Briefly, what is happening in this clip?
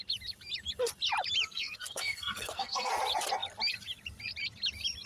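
Grey francolin (dakhni teetar) chicks peeping, a steady run of many short, high chirps overlapping one another.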